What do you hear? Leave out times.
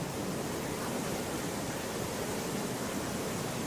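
Steady, even rushing noise with no tones, beat or audible speech: the masking layer of a subliminal affirmation track.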